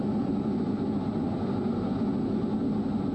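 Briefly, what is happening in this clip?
Diamond DA40's single piston engine and propeller running steadily in flight, a loud, constant drone.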